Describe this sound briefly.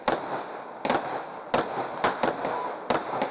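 Many fireworks and firecrackers going off at once, near and far.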